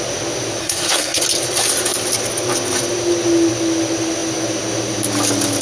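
Hobby knife blade cutting along the edge of a thin vacuum-formed plastic wrap: scratchy ticks and crackles in two spells, about half a second in and again near the end.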